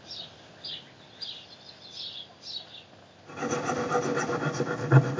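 A chisel working wood: short, faint scraping strokes, then a louder, continuous scraping from about three and a half seconds in.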